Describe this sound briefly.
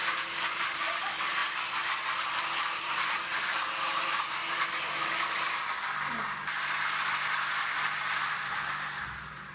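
Small remote-control toy helicopter's electric rotor motor whirring steadily as it lifts off and flies.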